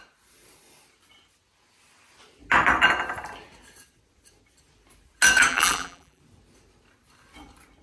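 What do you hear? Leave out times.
Ceramic bowls clinking and knocking against a large ceramic serving dish as shredded vegetables are tipped in.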